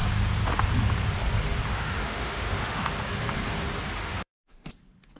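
Steady outdoor background noise with a low rumble. About four seconds in it cuts off sharply to near silence, with a few faint clicks near the end.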